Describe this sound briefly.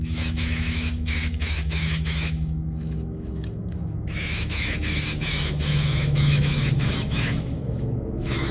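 Aerosol can of 2K primer spraying in repeated short passes.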